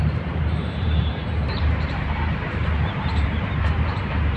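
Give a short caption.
Outdoor park ambience.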